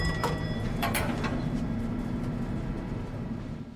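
An elevator's arrival chime rings out over the first second while the elevator's sliding doors open with a steady low rumble and a few clicks. The rumble stops just before the end, as the doors finish opening.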